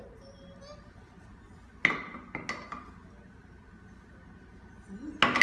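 Hard balls knocking into a beech-wood bowl and against each other. A sharp clack comes about two seconds in, followed by a few lighter knocks, and a louder quick cluster of clacks comes near the end. A small child makes a short vocal sound near the start.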